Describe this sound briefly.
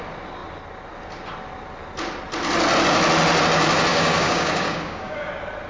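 Ferry docking at its berth.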